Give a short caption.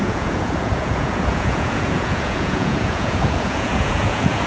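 Pacific surf breaking on a sandy beach: a steady rush of waves, with wind buffeting the microphone.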